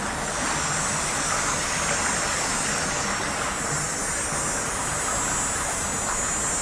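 A steady high-pitched chorus of insects, over a low wash of creek water running over a small weir.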